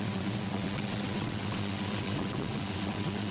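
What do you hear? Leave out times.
Motorboat engine running at speed with a steady hum, under wind on the microphone and rushing water from the hull and wake.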